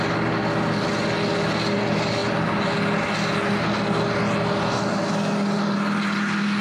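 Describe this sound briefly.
Camera drone's propellers running with a steady hum: several close pitches that shift slightly up and down as the drone holds its course.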